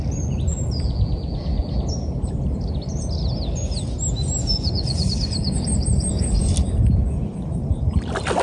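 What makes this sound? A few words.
fish splash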